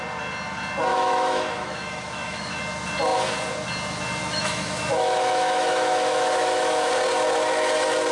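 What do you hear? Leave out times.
Diesel freight locomotive's multi-note air horn sounding the level-crossing signal: long, short, short.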